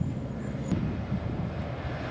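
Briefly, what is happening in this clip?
Wind buffeting the microphone in gusts, a low fluctuating rumble, over a faint steady hum of distant engines.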